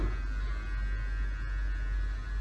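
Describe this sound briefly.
Electric hair trimmer running steadily as it trims a man's mustache and beard.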